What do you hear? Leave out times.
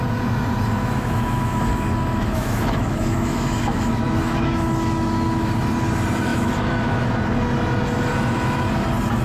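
ASV RT-40 compact track loader's diesel engine running under load, heard from inside the cab, its pitch shifting a few times as the machine drives and works its loader arms.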